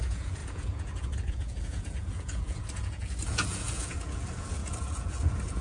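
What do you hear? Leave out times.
Japanese quail dust-bathing and jostling in a bowl of sand: faint scratching and pattering of sand and shuffling feathers, with scattered soft clicks.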